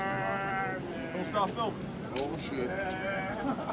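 A man's voice making loud, wavering cries without words: one held for about a second, then shorter sounds that slide up and down in pitch.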